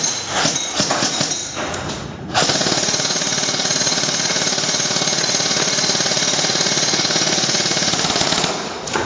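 KWA CQR A3 airsoft electric gun with a KWA 2GX gearbox, on a 9.6 volt battery, firing a quick string of single shots, then a continuous full-auto burst of about six seconds that stops suddenly. A few more single shots follow near the end.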